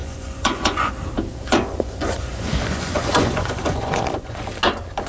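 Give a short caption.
Scattered light clicks and knocks of a flathead screwdriver and gloved hands working the plastic locking clip and aluminium evaporator inside a refrigerator's freezer compartment.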